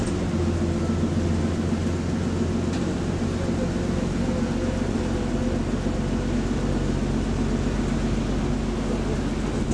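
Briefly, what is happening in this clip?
Inside a moving bus: the engine's steady drone under road and tyre noise.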